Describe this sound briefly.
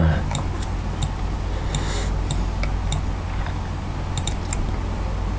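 Scattered computer mouse clicks at irregular spacing over a low steady hum.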